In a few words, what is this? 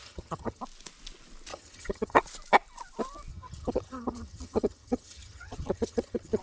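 chicken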